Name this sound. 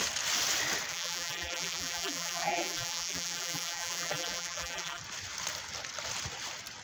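grass rustling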